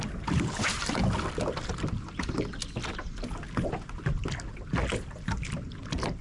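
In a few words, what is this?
water lapping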